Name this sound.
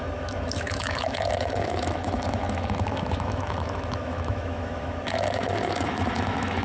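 beer pour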